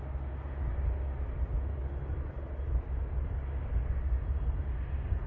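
Doctor-Heli medical helicopter hovering low, its rotor and turbine making a steady noise, under a heavy, uneven low rumble of strong wind on the microphone.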